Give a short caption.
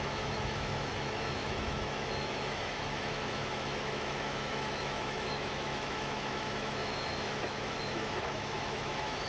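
Heavy diesel engines of rotator tow trucks running steadily under load, a continuous mechanical roar with a faint high whine on top.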